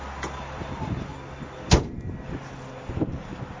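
Honda Ridgeline pickup's hood slammed shut: one loud, sharp bang about two seconds in, with a faint click about half a second in.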